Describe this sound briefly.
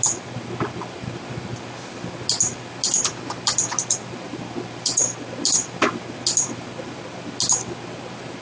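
Computer mouse clicking.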